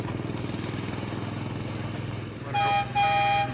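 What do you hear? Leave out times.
A small engine runs steadily, drawn in a low drone, from a ride-on speeder car on a miniature railway.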